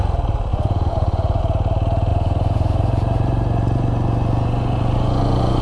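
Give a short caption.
TVS Apache RTR 200 4V's single-cylinder engine running steadily while riding.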